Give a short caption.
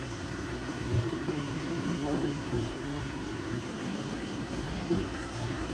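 Seven robot vacuums running together on a mattress: a steady whirring drone of their motors and brushes with a constant low hum, broken by a few brief knocks.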